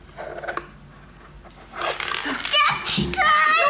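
Excited, high-pitched voices exclaiming in the second half, after a quiet first two seconds.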